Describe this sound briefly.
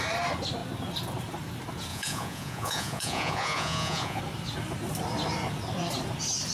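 Chickens clucking now and then over a steady outdoor background.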